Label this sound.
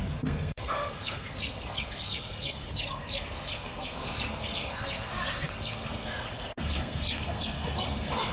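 chicken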